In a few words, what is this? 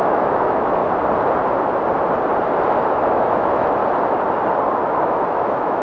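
noise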